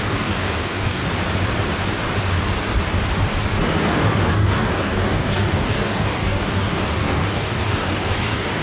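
Small stream rushing over stones, a steady even hiss of running water.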